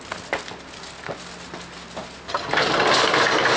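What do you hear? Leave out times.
A few light footsteps.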